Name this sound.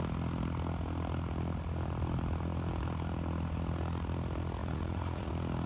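airplane engine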